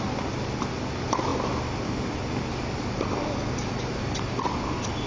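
Tennis balls struck by racquets and bouncing on a hard court during a rally: several sharp pops spread over a few seconds, two of them louder, over a steady hiss and low hum.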